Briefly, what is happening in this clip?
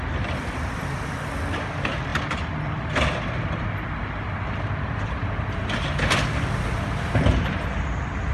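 Natural-gas garbage truck working a side-loader arm: the engine runs steadily while the arm empties and sets down a trash cart with several sharp knocks and clatter.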